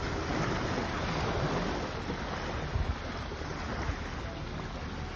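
Wind buffeting the microphone over small waves lapping at the water's edge: a steady rushing hiss with deep rumble, and a brief bump about two and a half seconds in.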